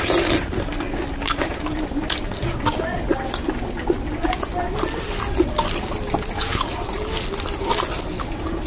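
Close-up eating sounds: chewing with wet mouth clicks and lip smacks as rice is eaten by hand. A few sharp clicks stand out, about one and a half, two and a half, four and five and a half seconds in.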